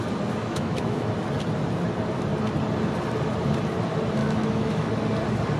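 Steady rumble of road traffic, with a faint engine hum running under it. A few faint crackles from the fading firework stars come in the first two seconds.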